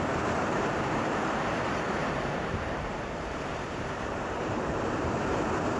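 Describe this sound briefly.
Sea surf breaking on a sandy, rocky shore.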